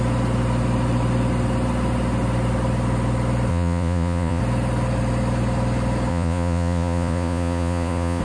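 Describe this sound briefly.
Cessna 182's piston engine and propeller droning steadily in cruise flight, heard from inside the cabin.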